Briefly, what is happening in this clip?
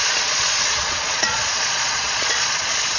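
Seasoned chicken pieces sizzling as they fry in curry in a metal pot over a wood fire, a steady sizzle. The pieces are being stirred with a metal spoon, which ticks faintly against the pot a few times.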